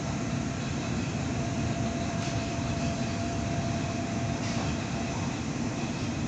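Sydney Trains Waratah Series 2 electric train running at speed, heard from inside the carriage: a steady rumble and hiss, with a faint thin steady tone that fades out about five seconds in.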